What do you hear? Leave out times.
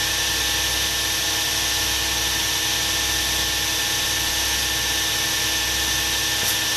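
A bench-mounted workshop machine running steadily with a hum and hiss.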